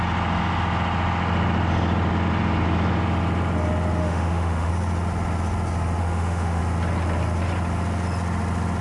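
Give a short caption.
John Deere 7610 tractor's six-cylinder turbo diesel engine running steadily.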